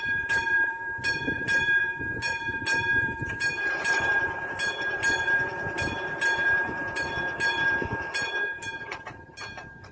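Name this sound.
level crossing bell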